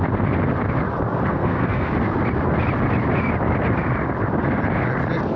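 Strong wind buffeting the microphone, a loud, steady rushing rumble.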